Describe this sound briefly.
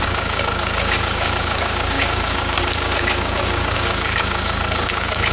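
Tractor diesel engine idling steadily with a low rumble. A few sharp clicks stand out.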